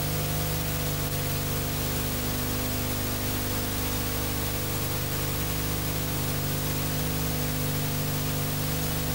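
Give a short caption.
Steady electrical hum, several fixed tones at once, under an even hiss: the background noise of a silent film's transfer, with no recorded sound of the scene.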